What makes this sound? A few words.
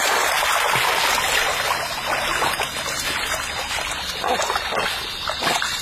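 water splashing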